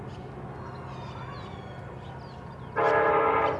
A train is passing by in the small town of Wuadley in the Wirikuta Desert (Mexico, State of San Luis Potosi SLP). Train horn and railway vibration at the beginning (recorded by the contact microphone).
Sound recorded by a MS setup Schoeps mixed with a contact microphone
Microphone CCM41+CCM8
Contact Microphone Aquarian H2aXLR
Sound Devices 744T recorder
MS is encoded in STEREO Left-Right and mixed with the Contact Microphone
recorded in july 2012
Ranchito de Coronados, S.L.P., Mexico